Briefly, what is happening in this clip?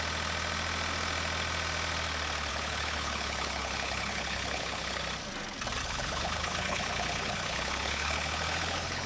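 Ford 555 backhoe loader's engine running while the loader carries a bucket of dirt, its note changing with throttle and load several times, with a few short knocks of the machine working.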